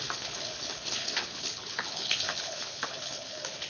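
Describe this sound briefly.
Beaten egg sizzling in hot oil in a frying pan, with scattered crackling pops.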